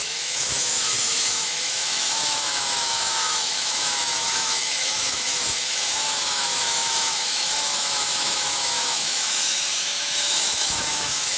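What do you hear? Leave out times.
Angle grinder grinding down the welds on steel box section, blending and rounding the welded edges.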